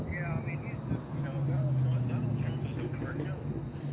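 A steady low motor hum, strongest in the middle, with faint muffled speech over it.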